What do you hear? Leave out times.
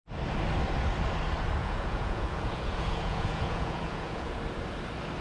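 Steady wind and road rush on the microphone of a camera riding along on a bicycle over a wet road.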